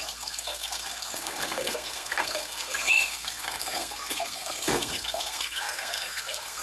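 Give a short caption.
Water splashing and running.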